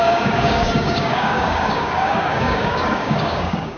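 A basketball bouncing on a hardwood court during live play, with steady crowd noise from the arena behind it.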